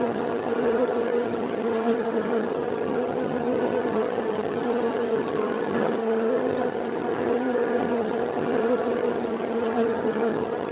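Honeybees buzzing in a steady, unbroken drone.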